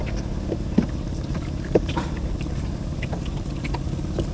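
A few faint clicks and taps from hands working a fishing hook and bait box, over a steady low outdoor rumble.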